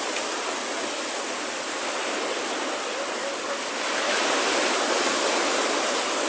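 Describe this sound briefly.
Small waves breaking and washing up a sandy beach.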